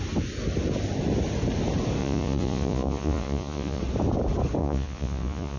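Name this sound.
wind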